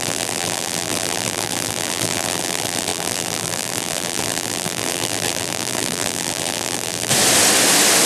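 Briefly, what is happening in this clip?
Steady rushing water: a loud, even hiss with no breaks.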